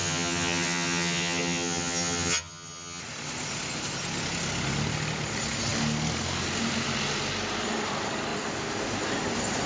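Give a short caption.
Busy city street traffic: old cars and a motorbike running past, with car horns tooting.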